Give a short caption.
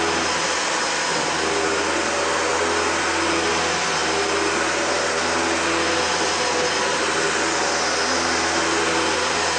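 Shark DuoClean upright vacuum cleaner running on carpet as it picks up dog hair and tumble-dryer lint.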